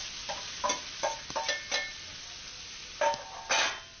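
A metal spoon scrapes and taps khoya out of a steel tin into a kadhai: an uneven run of clinks and scrapes, some with a short metallic ring, the two loudest knocks about three seconds in. Under them a light sizzle as the khoya meets the hot pan.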